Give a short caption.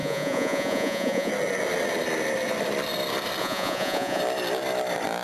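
Yamaha Blaster ATV's single-cylinder two-stroke engine being ridden hard on dirt.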